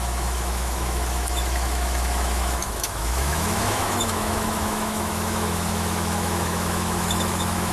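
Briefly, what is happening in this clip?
The 251 cubic inch flathead six of a 1951 Chrysler M37CDN military truck, heard from inside the cab while driving on a gravel road.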